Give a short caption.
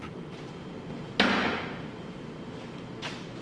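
Light clinks of metal engine parts and tools being handled on a steel workbench.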